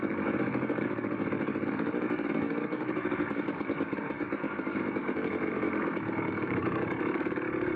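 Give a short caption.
Dirt bike engine running continuously while being ridden, its pitch rising and falling again and again as the throttle opens and closes at low trail speed.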